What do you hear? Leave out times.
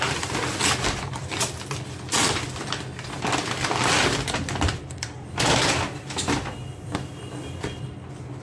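Rustling and crinkling of a brown paper courier bag being handled, and a cardboard shoebox slid out of it and opened, in irregular bursts over a steady low hum.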